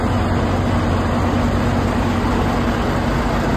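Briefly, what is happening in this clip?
Heavy truck engine idling steadily: an even, unbroken running sound with a low hum.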